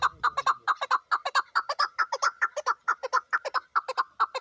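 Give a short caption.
Chukar partridge calling: a long, rapid run of repeated chuck notes.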